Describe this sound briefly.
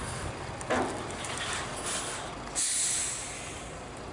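An engine running steadily while a small vehicle rolls down a car-transporter trailer's steel ramps, with scattered metal clanks and knocks.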